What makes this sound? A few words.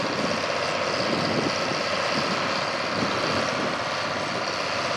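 tractor engine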